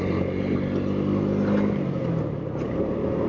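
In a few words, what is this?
motorcycle engine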